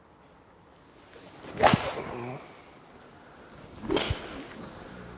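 A TaylorMade M2 hybrid golf club swung and striking a ball off a hitting mat, a sharp strike about one and a half seconds in. A second, similar sharp sound follows about two seconds later.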